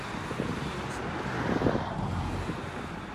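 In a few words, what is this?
wind noise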